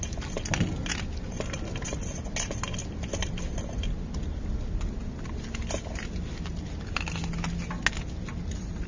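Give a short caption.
Raccoons eating dry kibble: faint, irregular crunching and chewing with scattered sharper clicks.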